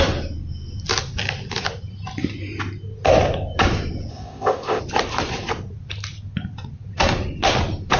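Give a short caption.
A green coconut being hacked open with a blade: about seven sharp chops, in irregular pairs and clusters.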